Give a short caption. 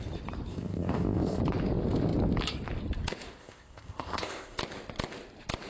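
A handgun fired in fast strings of shots, many in quick pairs with short pauses between strings, and a low rumble swelling under the shots in places.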